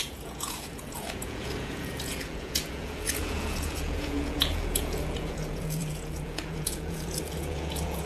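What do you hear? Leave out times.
Close-up biting and chewing of roast duck, with scattered crisp crunches and clicks as meat is gnawed off the bones. A steady low hum runs underneath.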